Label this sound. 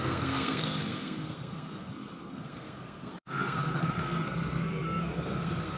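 engine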